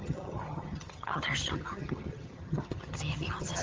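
Hushed whispering, in short breathy bursts.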